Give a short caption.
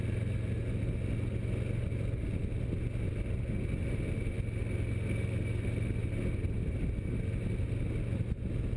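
Kawasaki Versys motorcycle running at street speed: a steady engine drone with road and wind noise.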